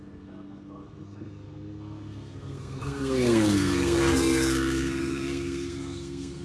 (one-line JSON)
{"title": "Silverstone Circuit, Towcester, UK - british motorcycle grand prix 2019 ... moto grand prix ... fp3 ...", "date": "2019-08-24 09:55:00", "description": "british motorcycle grand prix 2019 ... moto grand prix ... free practice three ... maggotts ... lavaliers clipped to bag ...", "latitude": "52.07", "longitude": "-1.01", "altitude": "156", "timezone": "Europe/London"}